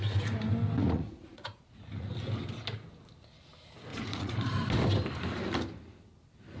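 Dresser drawers being slid open and shut and rummaged through, with a sharp knock about a second in and another near five seconds.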